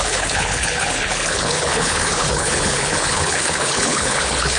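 Water pouring steadily from a tap into a bucket and splashing over onto the ground, a continuous rushing splash.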